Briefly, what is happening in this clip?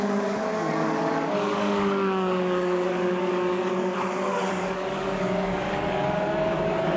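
Racing car engines running at speed, their pitch rising and falling as the cars accelerate, lift off and pass. The engine notes change abruptly a few times.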